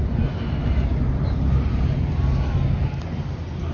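Steady low rumble of harbourfront outdoor ambience, with faint distant voices of passers-by.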